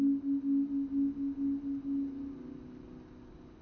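White electric guitar's held note ringing on, pulsing about three times a second, then fading away from about two and a half seconds in.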